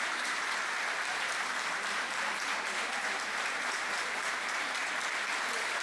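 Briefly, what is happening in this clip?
Audience applauding steadily.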